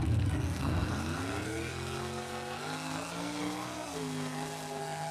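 Modified mud-racing truck's engine accelerating hard from the start line. Its pitch climbs steadily for about two seconds, jumps up near the three-second mark, dips briefly about a second later, then holds high.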